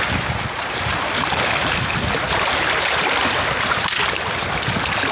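Shallow seawater lapping and trickling over a rocky shore, with small splashes throughout and one sharp tick about four seconds in. Wind rumbles on the microphone underneath.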